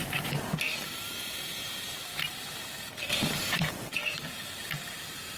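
Handling noise from a plastic twisty puzzle, the mf8 Radiolarian 2, held and moved in the hand: a few sparse light clicks and taps, the sharpest about two seconds in, over faint room hiss.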